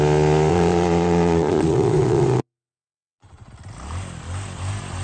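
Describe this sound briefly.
Yamaha R15 V3's 155 cc single-cylinder engine through an aftermarket R9 racing exhaust, accelerating up through the gears.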